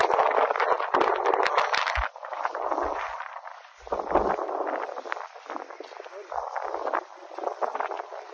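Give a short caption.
Rustling and crackling close to the phone's microphone as it rubs and shifts against a nylon puffer jacket and fur-trimmed hood.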